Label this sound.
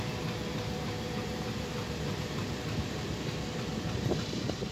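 diesel locomotive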